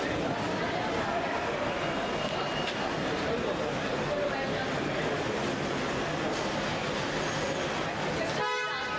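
Crowd noise with voices, and a short single car horn honk near the end.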